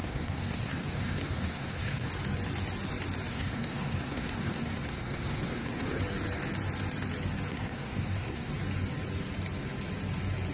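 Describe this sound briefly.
N-gauge model trains, including a TOMIX E231-series set, running past on the track.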